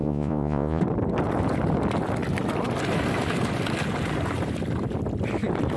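Steady loud rushing of wind buffeting the microphone aboard a small boat on the water.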